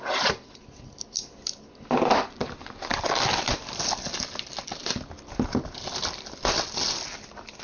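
Plastic shrink wrap on a trading-card box being slit with a box cutter, then torn and peeled off by hand: irregular crinkling and tearing, with a couple of sharp knocks from the box being handled, about two seconds in and again near the end.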